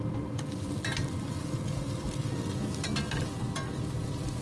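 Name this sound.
frying pan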